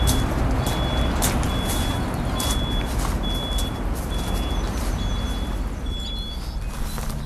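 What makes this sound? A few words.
backup alarm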